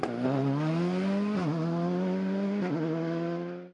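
Rally car engine pulling hard, its pitch climbing in the first second and then holding high with two brief dips. It fades away and cuts off abruptly just before the end.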